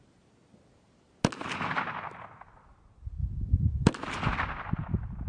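Slow semi-automatic fire from a KelTec PMR-30 .22 Magnum pistol: sharp shots about a second in and about three and a half seconds in, with a third right at the end, each trailing off in an echo. The pistol keeps cycling and feeding round after round without jamming. A low rumble runs underneath after the first shot.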